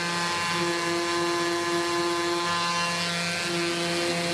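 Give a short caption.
Electric random orbital sander running steadily as it sands a wooden box, giving a constant motor hum with a gritty sanding noise.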